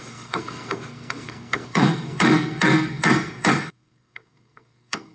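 Small hammer tapping a steel roll pin into the PTO lever and rod inside a BCS two-wheel tractor's transmission housing: a few light taps, then five sharp metal-on-metal strikes about two a second, each ringing briefly, before the sound cuts off suddenly.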